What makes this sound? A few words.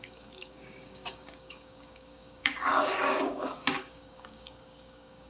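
ladle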